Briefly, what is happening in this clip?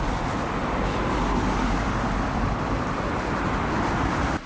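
Cars passing on a road.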